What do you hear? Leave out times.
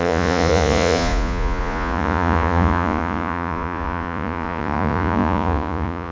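City street traffic: cars and heavier vehicles passing one after another, each swelling up and fading away, over a steady roadway hum.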